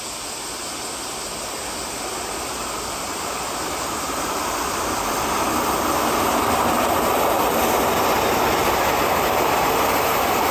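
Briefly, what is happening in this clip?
Freight train hauled by an EF81 electric locomotive approaching and passing.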